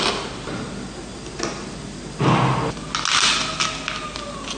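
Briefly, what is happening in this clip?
Scattered light clicks and taps of a small plastic case of steel rotary burs being handled.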